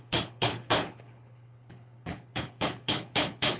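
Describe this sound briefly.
Hammer driving small ribbed nails through a bookcase's thin folding back panel.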